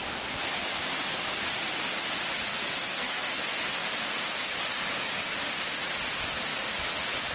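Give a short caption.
Yamabiko Falls, a tall waterfall pouring down a rock cliff onto rocks, making a loud, steady hiss of falling and splashing water.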